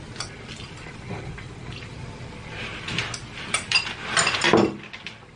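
Slurping and chewing a mouthful of spicy noodles close to the microphone, with wet mouth clicks. The slurps start about two and a half seconds in and are loudest about four and a half seconds in.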